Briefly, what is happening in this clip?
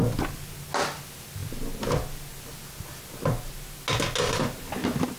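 Hands handling and opening a box of football trading cards: scattered light clicks, taps and short rustles of cardboard and wrapper.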